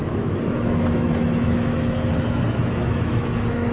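Swimming-pool plant-room machinery running: a steady hum with a constant low tone over a noise of moving air and water.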